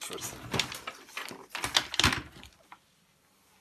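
Handling noise from a small wooden-cabinet valve guitar amp being gripped by its carrying handle and turned around on a bench: a few seconds of scraping and knocking, loudest just after two seconds in, then it stops.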